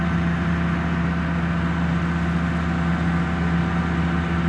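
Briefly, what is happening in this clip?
Truck-mounted crane's engine running at a steady speed, a constant drone.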